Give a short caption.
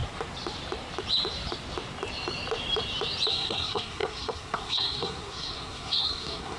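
Birds chirping outdoors with short, high calls throughout.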